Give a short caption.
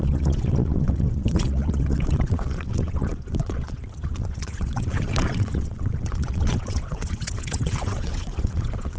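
Wind buffeting the microphone of a camera mounted low on a kayak, a steady low rush, with water lapping and slapping against the kayak's hull in many small irregular splashes.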